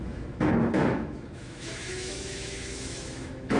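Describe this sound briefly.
Kitchen clatter.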